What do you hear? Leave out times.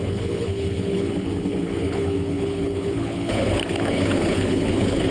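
Rescue boat's engines running steadily under way, a constant drone heard inside the cabin.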